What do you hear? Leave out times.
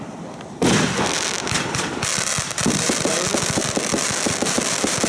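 Aerial fireworks going off.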